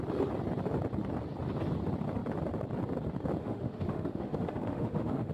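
Wind buffeting the microphone over the steady rumble of a passenger train's coaches running at speed on the rails, heard from an open door.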